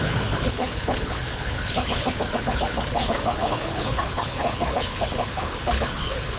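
Chickens clucking, a long run of short, quick clucks that fades out near the end.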